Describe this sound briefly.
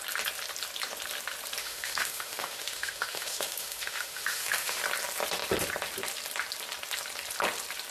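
Battered rapeseed flowers and leaves deep-frying in hot oil: a steady sizzle full of sharp crackles and pops.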